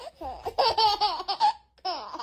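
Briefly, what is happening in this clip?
A baby laughing hard in three high-pitched bouts of giggles with short breaths between.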